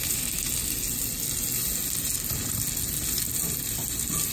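Slices of lion's mane mushroom frying in melted butter in a skillet: a steady sizzle with fine crackling, and light clicks of a fork turning the pieces.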